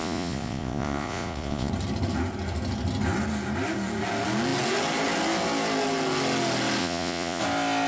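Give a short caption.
Drag-racing '40 Willys gasser's engine running loud at the strip.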